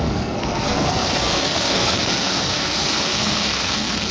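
Fireworks crackling: a dense, steady crackle like heavy rain, with no separate loud bangs.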